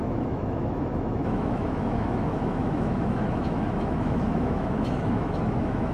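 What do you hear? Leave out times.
Steady airliner cabin noise: an even, low rushing drone with no break.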